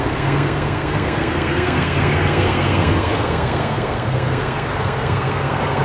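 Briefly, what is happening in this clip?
Freight train of auto rack cars rolling away, a steady low rumble and hum fading slowly into the distance.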